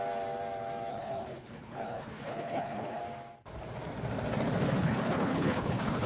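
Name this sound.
steam train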